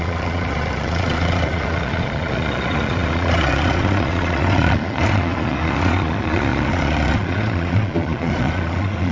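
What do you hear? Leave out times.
Diesel tractor engines running steadily as loaded tractor-trolleys drive.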